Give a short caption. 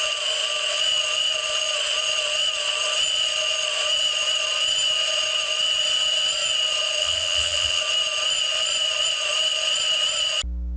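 High-pitched whine of a motor-driven train of 3D-printed plastic gears spinning at speed in water, several steady pitches that waver slightly.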